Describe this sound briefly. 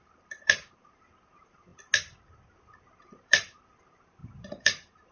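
Small knife slicing a red chili on a teak wood cutting board.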